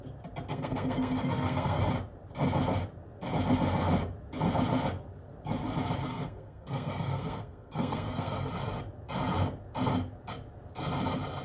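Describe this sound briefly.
Hook tool cutting a spinning wooden cup blank on a Japanese-style lathe.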